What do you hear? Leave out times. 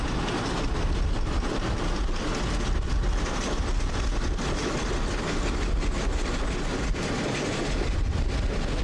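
John Deere tractor pulling a John Deere 535 round baler through hay, engine and baler running as the rig moves away.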